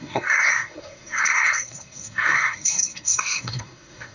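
A bird cawing three times, each call short and harsh, about a second apart, followed by a few light clicks.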